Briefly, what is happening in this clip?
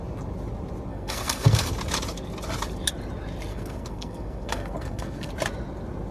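Handling noises.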